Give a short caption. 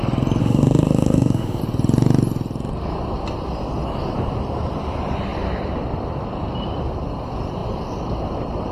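Steady engine and road rumble from driving in traffic.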